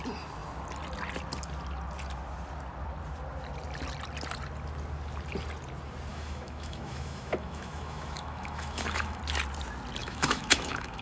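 Wet quilted bedspread being kneaded and scrubbed by hand in a plastic basin: water sloshing and squelching in the fabric, with sharper splashes growing more frequent near the end, over a low steady hum.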